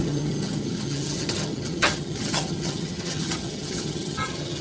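A heavy-duty (non-O-ring) motorcycle chain being kneaded and scrubbed by hand in a metal basin of soapy detergent water, with a sharp knock about two seconds in.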